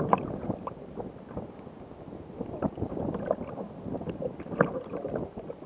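Choppy sea water slapping and splashing against the hull of a Jackson Cuda 14 sit-on-top fishing kayak in irregular, uneven splashes, loudest near the start and just before four and a half seconds in.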